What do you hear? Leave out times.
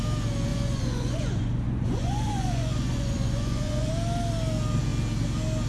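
Air-powered hand tool whining against the rim of a BMW alloy wheel during rim repair.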